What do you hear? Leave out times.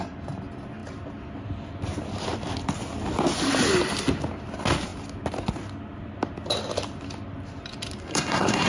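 Unboxing handling noises: a cardboard box knocked and slid on a wooden floor, cut open with a utility knife, with packing tape tearing and plastic wrap crinkling.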